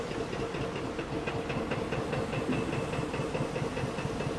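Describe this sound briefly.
Diesel engines of excavators and dump trucks running at a construction dig.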